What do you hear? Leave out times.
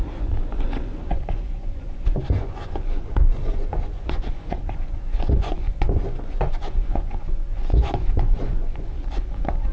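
Crochet hook working macrame yarn: soft rubbing of the yarn and irregular light clicks as stitches are pulled through.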